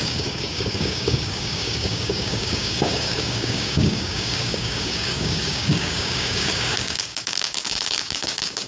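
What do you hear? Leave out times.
'2cool' firework fountain burning with a steady spraying hiss and scattered single pops.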